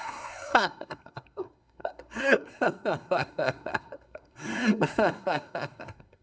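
A person laughing hard in several bursts, after a short high cry at the start.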